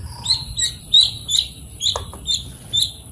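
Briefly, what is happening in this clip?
Ducklings peeping.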